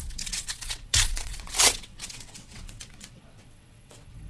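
Panini Certified football cards being slid and shuffled against each other in the hands: a run of quick scuffs and clicks, a sharp snap just after a second in and a brisk swish soon after, then quieter handling.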